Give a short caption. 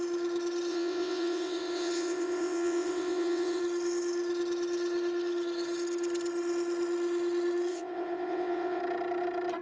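Makita 9820 electric water-stone sharpener running with a steady whine while a plane iron held in a jig is rough-ground against its coarse 120-grit wheel, a hissing scrape over the motor.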